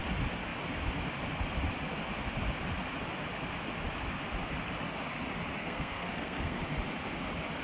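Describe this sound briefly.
Steady rush and splash of a small woodland stream spilling down low rocky cascades.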